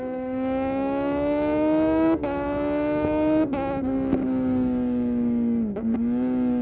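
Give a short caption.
2020 Kawasaki Z900's inline-four through an SC-Project full titanium exhaust, heard from the rider's seat under hard acceleration.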